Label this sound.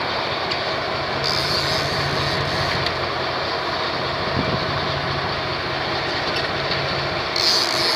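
boat engine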